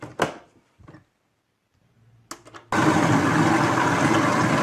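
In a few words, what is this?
food processor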